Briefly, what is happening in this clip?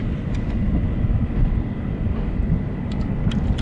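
Wind and lapping water around a fishing kayak.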